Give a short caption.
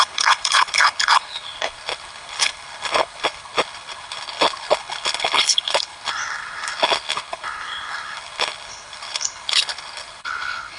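Crows cawing a few times over quiet open-air background with a faint steady high whine.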